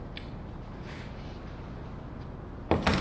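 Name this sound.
staple gun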